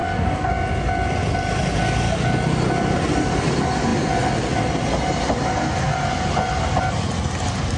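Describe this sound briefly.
Level-crossing warning bell ringing its repeated 'kan-kan' tone while a Toden Arakawa Line tram passes over the crossing.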